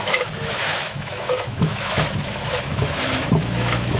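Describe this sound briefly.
Chunks of ice clunking and scraping against each other and the clay pot as hands press them down around the kulfi moulds, in irregular knocks.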